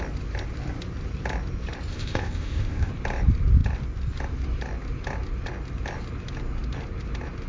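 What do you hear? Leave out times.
Ratchet wrench clicking in many short, uneven runs over a low rumble, as a rear-bank spark plug is turned.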